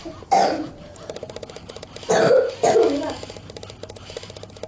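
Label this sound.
toy car motor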